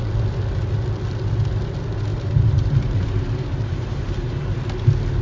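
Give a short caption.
Steady low rumble of a car driving, heard from inside the cabin.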